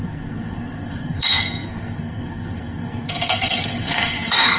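A steel spoon strikes the glass bowl with a sharp clink about a second in, then scrapes and clatters as it scoops the mashed potato filling onto the bread, ending in a second sharp clink near the end.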